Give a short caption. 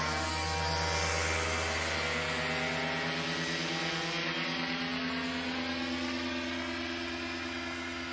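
Paramotor engine and propeller of a powered paraglider running in flight.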